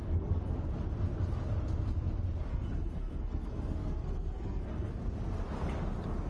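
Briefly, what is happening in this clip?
Steady low rumble heard from inside a tanker's wheelhouse in a storm: the ship's engine and hull noise mixed with wind and heavy seas.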